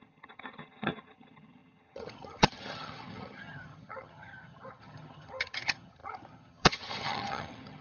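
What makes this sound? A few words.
shotgun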